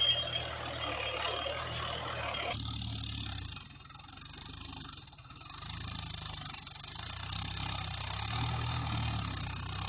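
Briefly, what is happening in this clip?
Tractor engine sound idling with a steady low chug.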